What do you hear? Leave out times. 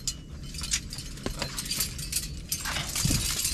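Metal trad climbing gear (cams and carabiners) clinking and jangling in many short irregular clicks.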